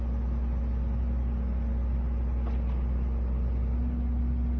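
Drilling rig's engine and hydraulic power unit running steadily with a deep, even hum. A light click comes about two and a half seconds in.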